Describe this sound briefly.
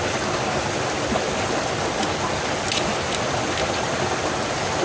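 A small river running steadily over rocks.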